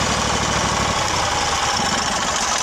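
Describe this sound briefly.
Small gasoline engine running steadily, driving the wheels and blade of a homemade bandsaw mill.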